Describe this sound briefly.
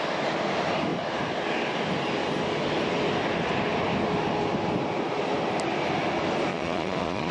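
Airbus A321's CFM56 turbofan engines running at low taxi thrust: a steady, even rushing hum with faint steady tones in it.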